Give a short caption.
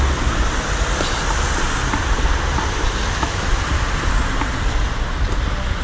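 Road traffic passing close by: a steady rush of engines and tyres.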